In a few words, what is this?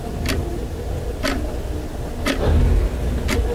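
clock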